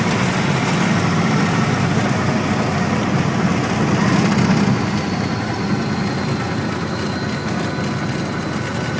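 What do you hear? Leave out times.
Light aircraft's engine running steadily as heard from inside the cockpit during the final approach and landing, a constant low hum with cabin noise.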